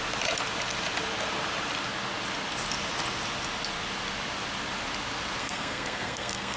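A few light clicks and taps from handling a multimeter and its test leads, the sharpest a little under half a second in, over a steady hiss with a faint hum.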